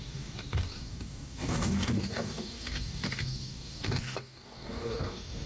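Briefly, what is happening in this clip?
Ridgid cordless nailer driving nails into a new 2x4 sistered to a roof rafter.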